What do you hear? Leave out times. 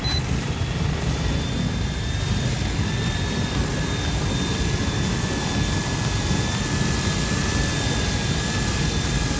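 Electric motors and rotors of a C186 Pro toy RC helicopter hovering and flying low, a steady high whine with only slight changes in pitch. Wind buffets the microphone throughout as a low rumble.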